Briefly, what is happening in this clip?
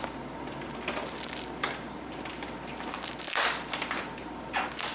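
Plastic bag crinkling and corrugated cardboard rubbing as a cardboard crossbar is worked down over a bagged flat-screen TV, in scattered short rustles.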